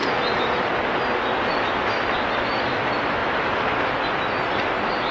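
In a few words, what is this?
forest ambience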